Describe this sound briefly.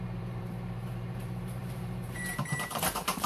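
A microwave oven runs with a steady hum.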